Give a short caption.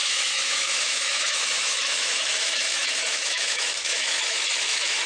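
Plastic airsoft BBs pouring from a bag into a plastic speed loader.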